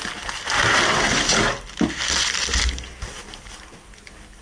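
Bubble-wrap packaging crinkling and crackling as a parcel is handled, in a few noisy bursts with a couple of sharp knocks during the first three seconds, then quieter.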